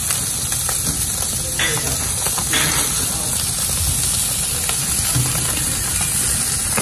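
Mackerel scad and a hamburger patty sizzling on a charcoal grill: a steady hiss with a few faint scattered ticks.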